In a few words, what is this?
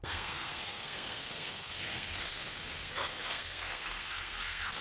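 water spray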